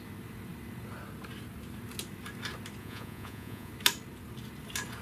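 A few light metallic clicks and ticks of Knipex pliers gripping and twisting a tight hose to break its seal, the sharpest about four seconds in, over a steady low hum.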